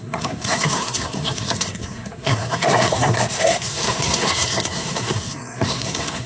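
Cloth being wiped over plastic trim and painted metal: soft rubbing with scattered light clicks and taps.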